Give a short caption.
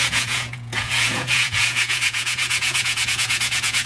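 Folded 80-grit sandpaper rubbed by hand in quick, even back-and-forth strokes over a wooden cutting board, scraping off the old varnish.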